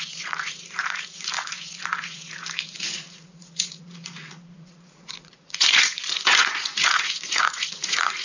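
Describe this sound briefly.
Dry carved soap pieces crushed and squeezed by hand into flakes: dense, crisp crackling and crunching.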